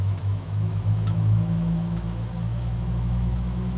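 A steady low engine hum with a few faint clicks, swelling slightly about a second in.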